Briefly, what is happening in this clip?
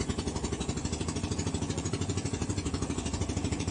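Small engine of an outrigger fishing boat running steadily at a constant speed.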